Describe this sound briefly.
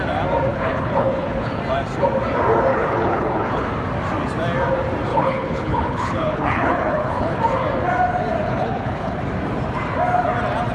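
Show dogs barking and yipping over steady crowd chatter.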